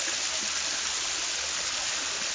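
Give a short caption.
Water from a raised spa spilling over a brick spillway into a swimming pool.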